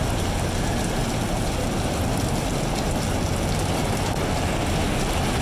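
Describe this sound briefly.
Jet ski engine running steadily at a distance, mixed with surf washing over the rocks and wind on the microphone.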